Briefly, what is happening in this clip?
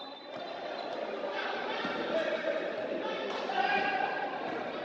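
Indoor basketball game echoing in a large hall: the ball dribbling on the court, sneakers squeaking, and players and spectators shouting throughout.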